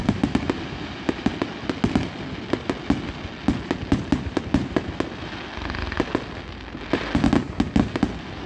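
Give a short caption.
Aerial fireworks display: shells bursting in quick succession, a dense barrage of bangs and crackling.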